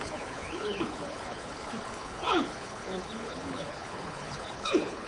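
Giant panda chirping and bleating in the breeding season: short calls that slide up and down in pitch, one sweeping sharply down about two and a half seconds in, and a few more in quick succession near the end.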